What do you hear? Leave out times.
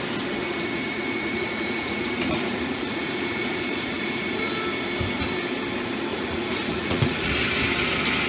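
Nakamura-Tome TW-10MM CNC lathe running a machining cycle: a steady machine hum and whine mixed with coolant splashing inside the enclosure, with a few sharp knocks. Late on the coolant splashing grows louder and hissier.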